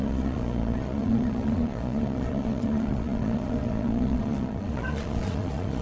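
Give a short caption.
Steady low hum of bakery kitchen machinery.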